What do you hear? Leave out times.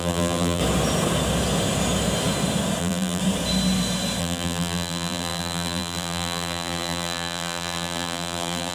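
Norfolk Southern diesel locomotives running at low speed.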